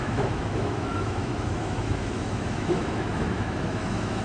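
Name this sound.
train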